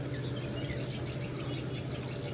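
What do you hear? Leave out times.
Small birds chirping in a dense run of short, quick, high notes, with a few lower calls now and then, over a steady low hum.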